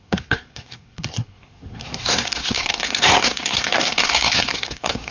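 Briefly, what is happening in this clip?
A 2021 Playoff Football trading-card pack's wrapper being torn open and crinkled by hand.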